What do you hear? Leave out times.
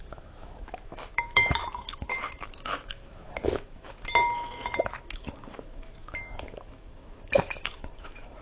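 Close-up chewing of chicken-offal phở, with a metal spoon clinking against a glass bowl again and again, some clinks ringing briefly.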